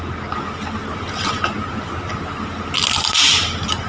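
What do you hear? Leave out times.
Eating with a spoon and fork: small scattered clicks of the cutlery against the food and dish.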